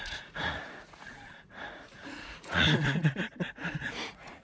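Mountain biker breathing hard, winded after a fast downhill run, with a loud voiced gasp about three seconds in.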